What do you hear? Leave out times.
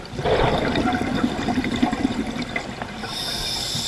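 Scuba diver breathing through an open-circuit regulator underwater: a short hiss of air on each inhalation.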